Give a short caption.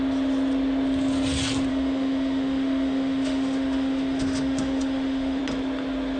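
A steady hum-like tone of one pitch throughout.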